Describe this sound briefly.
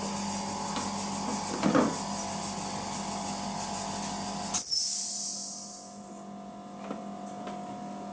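Pulse hot-bar flex press running a bonding cycle.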